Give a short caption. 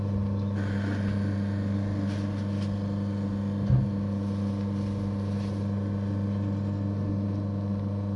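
Electric mochi maker's motor humming steadily as its paddle turns and kneads steamed glutinous rice into mochi.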